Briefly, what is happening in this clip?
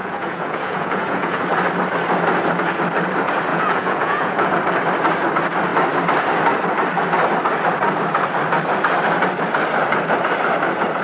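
Steam locomotive working under steam: a steady, dense rush of exhaust and escaping steam, with no separate beats standing out.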